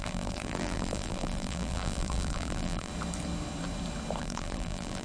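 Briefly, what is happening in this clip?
Maltese dog gnawing a hard dog chew: faint, scattered clicks and small crunches of teeth on the chew.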